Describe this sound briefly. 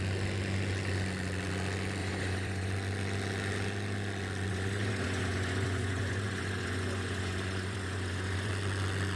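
Tractor and pulling-sled engines idling steadily, a Farmall 460 hooked to a Mack-truck sled. A faint higher whine shifts slowly in pitch in the later part.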